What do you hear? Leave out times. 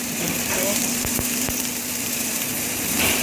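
Tuna, sliced garlic and chili frying in oil in a metal pan: a steady sizzle over a low steady hum.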